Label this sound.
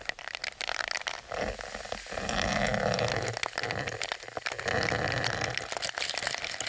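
waterfall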